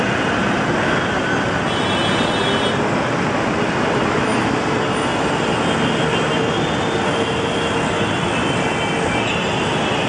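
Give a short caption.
Busy road traffic: a steady, dense wash of many vehicles' engines and tyres, with a few faint higher tones rising out of it here and there.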